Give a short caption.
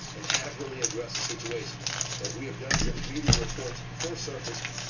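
A few sharp clicks and taps.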